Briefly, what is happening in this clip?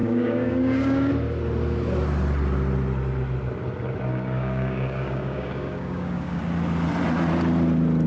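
Modified car engines running at low level.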